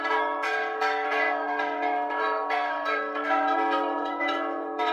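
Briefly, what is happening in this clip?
Four church bells, tuned to B, A-flat, E and D, ringing a Maltese solemn peal (mota solenni). Rapid, overlapping strikes keep the bells sounding continuously, their tones hanging and blending.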